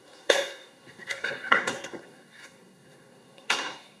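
Metal parts of a tracking gauge clinking and knocking as they are handled and set down on a workbench. There is a sharp clank about half a second in, a run of lighter clinks around the middle, and another clank near the end.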